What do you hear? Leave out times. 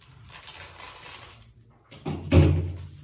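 Handling noises from wrapping seat foam in plastic cling wrap.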